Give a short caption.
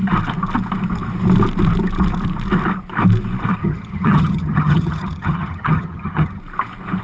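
Water splashing and slapping against the hull of an Optimist dinghy under sail, in quick irregular knocks over a steady rush, with wind buffeting the microphone.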